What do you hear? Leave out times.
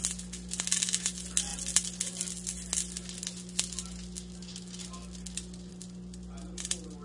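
Raw bacon-wrapped steak pieces being set into a nonstick frying pan with scattered soft taps and handling noises.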